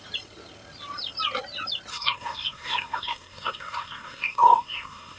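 Village chickens (ayam kampung) calling in the background: many short, high chirps overlapping, with one louder, lower falling call about four and a half seconds in.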